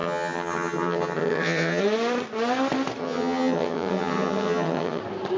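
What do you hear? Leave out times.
Lotus Exige Cup 260's supercharged four-cylinder engine revving hard as the car pulls away, its pitch repeatedly falling and climbing again through quick gear changes and throttle lifts.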